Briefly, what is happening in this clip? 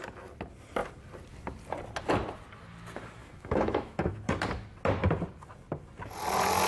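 Scattered plastic clicks and knocks as the tail-light assembly and its wiring connector are handled and fitted.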